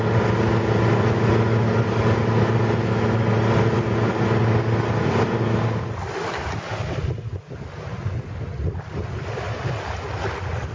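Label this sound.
boat engine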